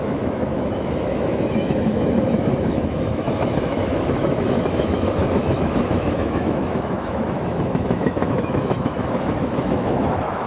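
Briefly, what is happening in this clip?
Alaska Railroad freight train's flatcars and caboose rolling past with a steady rushing rattle of wheels on rail.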